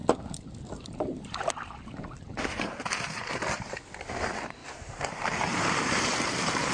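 Leftover charcoal lumps tipped from a paper bag onto a small wood fire. There are a few scattered clicks and knocks at first. From about two and a half seconds in comes a continuous rattling, rustling pour, loudest near the end.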